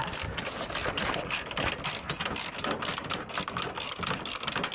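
Ratchet wrench clicking in quick, uneven runs as a bolt is unscrewed.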